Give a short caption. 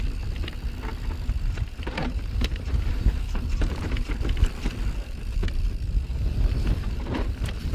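Santa Cruz Nomad carbon full-suspension mountain bike descending a dirt singletrack: a continuous rumble of tyres over dirt and roots, broken by frequent short clicks and knocks of chain and bike over bumps.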